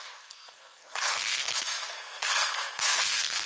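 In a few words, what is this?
fireworks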